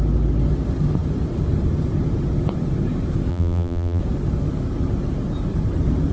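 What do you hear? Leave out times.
Steady rumble of a passenger train running on the rails, heard from inside the carriage.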